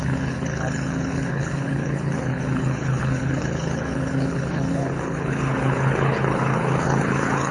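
A steady low mechanical drone like a running engine, with an even hum, holding the same level throughout.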